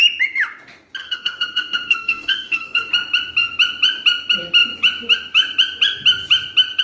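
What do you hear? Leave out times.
Male cockatiel singing: phrases of rapid, repeated whistled notes, separated by short pauses.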